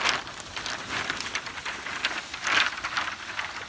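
A long bundle of cut malingo bamboo canes dragged over leaf litter: the canes rattle and scrape while the leaves crackle, in two louder surges.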